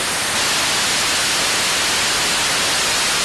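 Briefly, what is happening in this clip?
Liquid-propellant 7-tonne-class rocket engine of the Korean launch vehicle (KARI's unit 2) firing at steady thrust in a long-duration hot-fire test: a loud, unbroken rushing hiss, strongest in the highs, that stays the same throughout.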